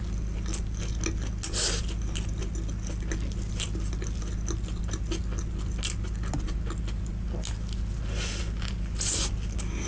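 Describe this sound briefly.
Close-miked biting and chewing of a burger with lettuce: wet, crisp crunching and smacking.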